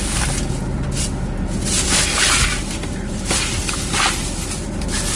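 Intermittent rustling and crinkling as newly bought pens in their packaging are handled and pulled out, over a steady low hum inside a parked car.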